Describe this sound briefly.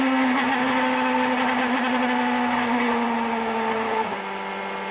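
Indy car engine running at high revs, heard from the onboard camera.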